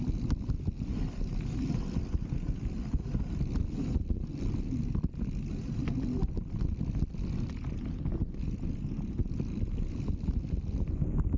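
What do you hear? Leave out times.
Wind buffeting the microphone along with rumbling tyre and trail noise from a mountain bike being ridden, broken by scattered small knocks and rattles.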